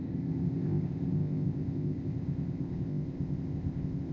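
Steady, loud cabin roar inside a Boeing 777-300ER in flight on approach, heard from a window seat: the GE90 engines and airflow over the wing, its flaps extended, make an even low rumble.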